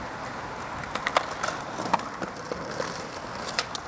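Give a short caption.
Skateboard on concrete: a series of sharp clacks as the board's tail and wheels strike the ground.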